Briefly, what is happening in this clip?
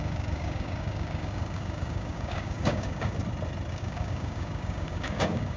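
JCB backhoe loader's diesel engine running steadily while its front bucket loads soil into a tractor trolley.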